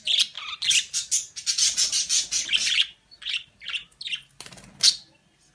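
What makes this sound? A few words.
budgerigar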